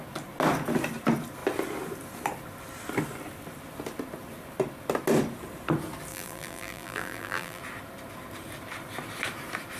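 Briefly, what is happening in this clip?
Handling of a paper instant-noodle cup and its half-peeled lid: a string of light knocks, clicks and paper rustles.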